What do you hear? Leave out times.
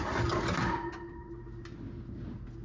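A hot kitchen oven is opened and a metal cookie sheet carrying a pair of ski boots is slid onto the oven rack.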